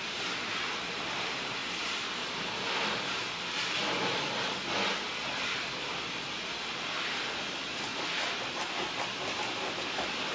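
A steady, loud rushing hiss, even and unbroken, like a machine running.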